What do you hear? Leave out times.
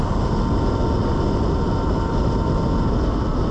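Talaria Sting electric dirt bike's motor whining at a steady pitch over a loud rushing of wind and tyres while riding.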